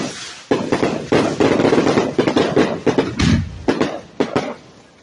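Fireworks bursting overhead: one bang, then a dense, rapid string of sharp bangs and crackles that thins out and dies away near the end.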